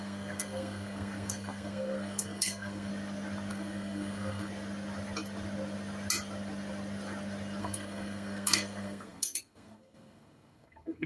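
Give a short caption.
Hoover H Wash & Dry washer-dryer on its spin cycle.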